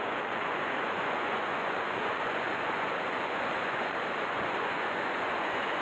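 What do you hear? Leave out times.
Mountain stream rushing over rocks: a steady, even wash of flowing water.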